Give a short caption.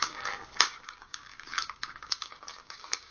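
Packaging being handled.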